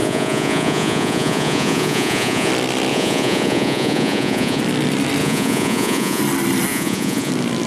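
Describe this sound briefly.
Several small motorcycle engines revving hard as the bikes race past, their pitch rising and falling as each one goes by, over a steady engine buzz.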